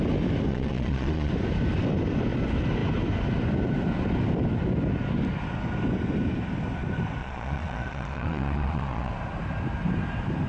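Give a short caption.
Jet airliner engines running at high power on the runway.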